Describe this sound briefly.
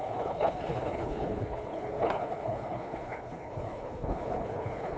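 Spider amusement ride running, heard from a rider's seat.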